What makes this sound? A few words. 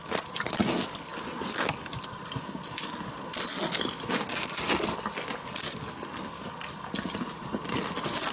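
chewing popcorn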